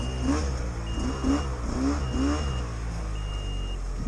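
Snowmobile engines running at idle, with several short revs in the first couple of seconds, over a high beep that repeats about once a second, like a snowmobile's reverse warning beeper.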